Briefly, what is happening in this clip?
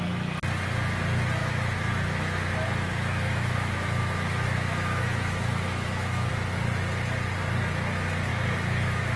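Steady low mechanical hum of running machinery in a small equipment room.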